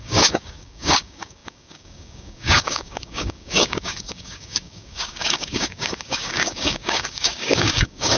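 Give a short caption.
Glossy slime being squished, pressed and stretched by hand, giving a string of irregular sticky clicks and pops.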